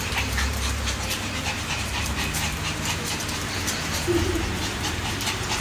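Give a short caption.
Dog panting.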